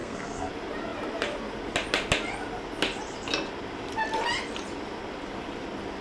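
Scattered sharp taps and scrapes of a mason's steel trowel working cement mortar on a floor being tiled, then a short run of squeaky sounds about three and a half seconds in.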